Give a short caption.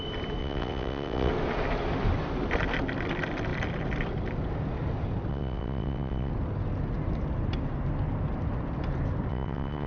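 Steady riding noise of a Careem share bicycle rolling along a paved path: tyre and frame noise with air rushing past.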